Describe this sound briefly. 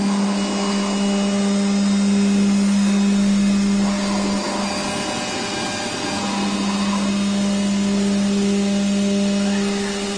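CNC router spindle (a 10 hp HSK spindle) running at 12,000 RPM with no load, a steady whine.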